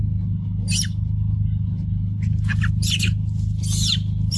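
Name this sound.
rustling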